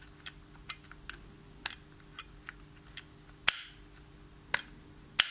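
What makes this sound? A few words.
plastic housing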